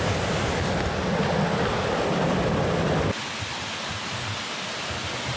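Steady rushing outdoor noise with a fluctuating low rumble on the microphone. It drops abruptly to a much quieter background about three seconds in.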